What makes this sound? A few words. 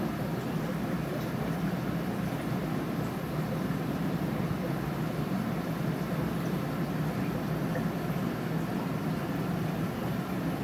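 aquarium equipment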